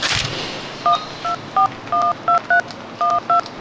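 Touch-tone phone keypad beeps as a number is dialled: about eight short two-note tones, two of them held a little longer, following a brief sharp noise at the start.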